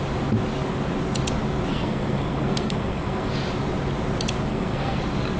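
Two sharp mouse clicks about a second apart, then a quiet steady low hum with faint paired high ticks every second and a half or so.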